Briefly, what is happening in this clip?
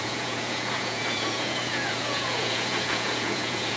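Pet-grooming high-velocity blower dryer running steadily, forcing air through its hose nozzle into a dog's coat: a steady motor hum under rushing air.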